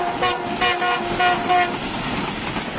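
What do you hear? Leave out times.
A passing diesel locomotive's multi-tone horn sounding in a broken series of blasts.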